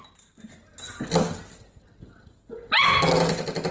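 Cockapoo puppy barking and yapping as it plays with a door-stop spring, with the spring twanging as it is knocked. A couple of short sounds about a second in, then louder barking from about three seconds in.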